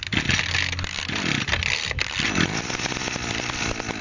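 Small petrol engine of a Makita brush cutter running steadily, a fast even buzz of firing pulses.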